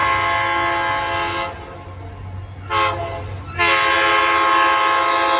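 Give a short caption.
Commuter train horn sounding the grade-crossing signal: long, long, short, long, each blast a chord of several notes.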